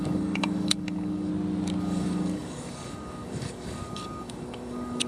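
Cruise ship horns sounding a salute between two liners. There is one loud blast of about two and a half seconds just after the start, then a fainter single-tone blast from about four and a half seconds in.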